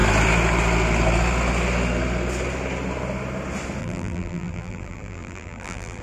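Diesel engine of a Mitsubishi Fuso Canter dump truck loaded with oil-palm fruit, pulling away and driving off; its low engine note is loud at first and fades out after about five seconds as the truck moves away.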